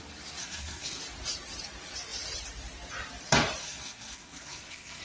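Thin plastic bag crinkling and rustling as it is handled and peeled off a ball of fufu, with a single sharp knock about three and a half seconds in as the fufu is set down on a plastic tray.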